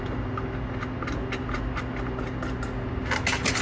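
Light metallic clicks and taps as the cylinder head is set down onto the engine, with a small cluster of clicks late on, over a steady low hum.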